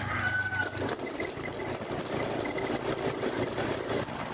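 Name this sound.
rooster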